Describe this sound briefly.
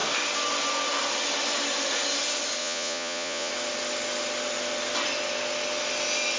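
Saw of an automatic lumber-package cross-cutting line running through a stacked package of boards: a steady machine whine over sawing noise.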